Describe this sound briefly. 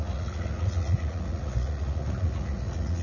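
Norfolk Southern diesel locomotives (the coal train's pushers) rolling past with a steady low engine drone.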